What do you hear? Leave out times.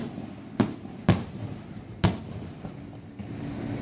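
Aerial fireworks bursting: a quick run of sharp bangs and crackles over the first two-thirds.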